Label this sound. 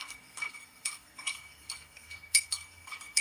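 spoon in cup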